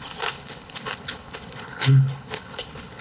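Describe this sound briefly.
Eating sounds: chewing, with many small sharp clicks of chopsticks against bowls and plates.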